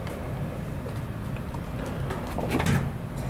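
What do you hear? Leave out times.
Scattered light clicks and knocks of handling.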